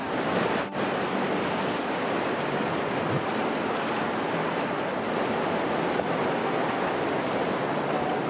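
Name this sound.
river rapids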